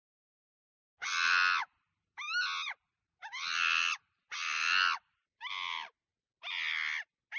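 Long-tailed macaques screaming: seven short high-pitched calls, each about half a second long and about a second apart, beginning a little over half a second in. Some of the calls bend upward in pitch.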